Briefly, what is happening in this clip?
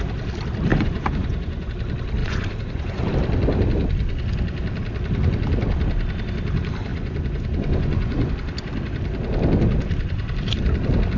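Wind buffeting the microphone on an open skiff at sea, a steady low rumble.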